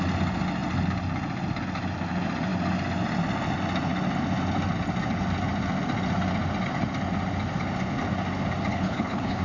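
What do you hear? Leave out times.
Kubota DC70 combine harvester's diesel engine running steadily under load while cutting rice, a constant low hum with the machine's mechanical noise over it, swelling and easing a little now and then.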